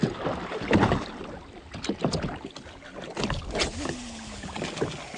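Small waves lapping and slapping against the hull of a stopped jetski, in irregular splashes and knocks.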